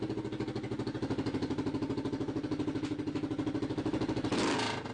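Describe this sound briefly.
1986 Honda TRX200SX ATV's single-cylinder four-stroke engine, fitted in a converted golf cart, running steadily with an even, rapid firing pulse.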